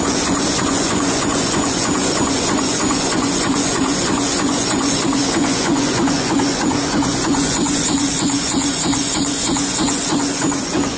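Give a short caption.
Automatic hollow plug-pin production machine running with a continuous mechanical clatter.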